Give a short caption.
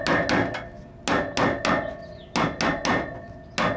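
Quick runs of sharp taps on a tube tester and the vacuum tube under test, each run of a few knocks with a short metallic ring. The taps come in two spells with a quiet pause between them and one lone knock in the pause, as the tube is tapped to see whether its grid emission or leakage reading clears.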